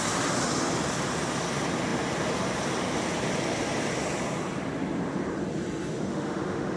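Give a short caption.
Hot air balloon's propane burner firing in a long, steady blast, a continuous roaring hiss that heats the envelope as the balloon climbs.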